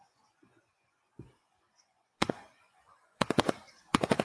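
Sharp clicks: two single clicks, then two quick runs of about half a dozen clicks each in the last second and a half.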